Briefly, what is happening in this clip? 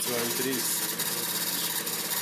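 Small weighbridge ticket printer running with a rapid, even buzzing rattle as it prints a weight ticket.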